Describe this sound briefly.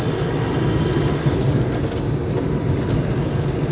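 Steady engine and tyre noise of a vehicle driving along a road.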